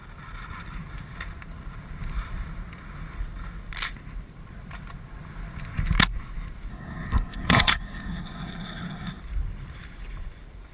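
Skis hissing faintly through powder snow, with low wind rumble on the microphone. Three sharp knocks land on or near the helmet camera about four, six and seven and a half seconds in; the last is a loud double knock.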